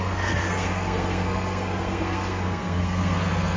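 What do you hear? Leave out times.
Crawler bulldozer's diesel engine running steadily as the dozer pushes soil along a freshly cut hillside road.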